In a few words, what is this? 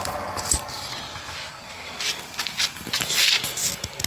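handling noise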